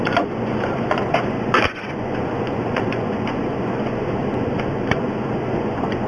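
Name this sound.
sewing machine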